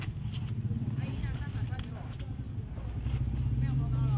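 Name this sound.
engine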